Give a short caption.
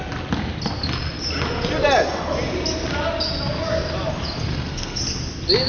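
A basketball being dribbled and bouncing on a hardwood gym floor during play, a run of sharp irregular knocks.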